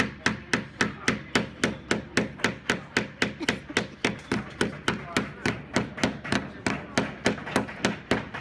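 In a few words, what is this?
hammer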